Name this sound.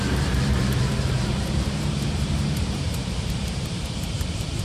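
vehicle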